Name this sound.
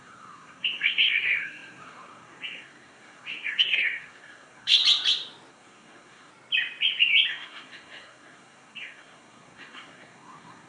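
songbird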